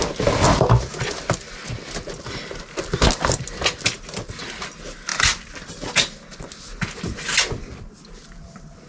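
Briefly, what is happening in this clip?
Tubeless mountain-bike tyre being fitted and pumped up to seat it on the rim: irregular clicks and knocks with bursts of rushing, breath-like air.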